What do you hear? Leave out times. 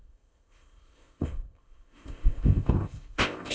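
A run of thumps, bumps and scuffling from a person slipping and stumbling on a floor.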